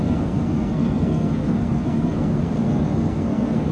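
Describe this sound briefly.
Air-conditioning exhaust fan of an Indian Railways LHB coach running: a steady hum with a low drone.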